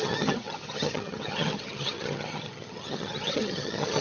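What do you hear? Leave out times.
Radio-controlled monster trucks racing over a dirt track with jumps.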